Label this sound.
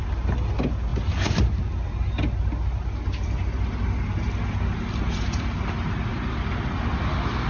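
power-folding seat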